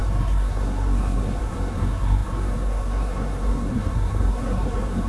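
Steady low rumble with a constant hum of several held tones, running unchanged throughout.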